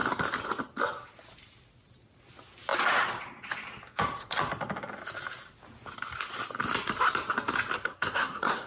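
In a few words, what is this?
beads pouring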